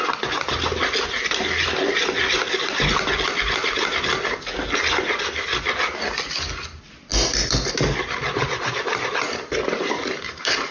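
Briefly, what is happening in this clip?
Wire whisk beating pancake batter in a metal basin.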